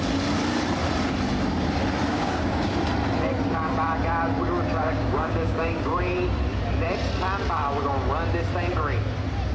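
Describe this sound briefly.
A pack of dirt late model race cars with GM 602 crate V8 engines running around the track at pace speed. The engines make a steady drone whose pitch rises and falls as the cars pass.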